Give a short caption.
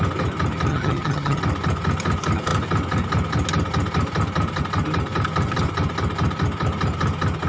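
Fishing boat's inboard engine running steadily, with an even, rapid pulsing beat and a steady hum. A few faint clicks of spoons on dishes sound over it.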